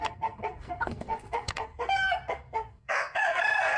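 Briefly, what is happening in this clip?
Chickens clucking in a quick series of short calls.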